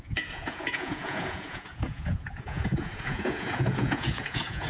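Water splashing and sloshing in a shallow pool as a tiger moves through it, in irregular bursts that start about half a second in.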